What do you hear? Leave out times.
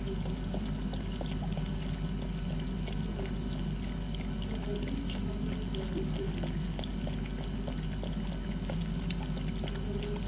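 Two cats lapping milk from a bowl: a steady run of small wet ticks over a constant low hum.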